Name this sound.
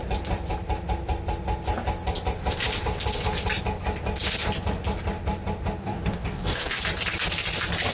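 water splash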